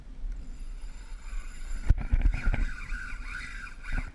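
Wind rumbling on the microphone, with knocks from handling the fishing rod and reel while fighting a hooked bull shark. From about one and a half seconds in, a steady whirring from the reel joins it.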